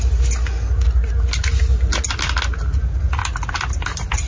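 Glass bangles clinking together on a moving wrist: light, irregular clicks that come thicker from about one and a half seconds in, over a low steady rumble.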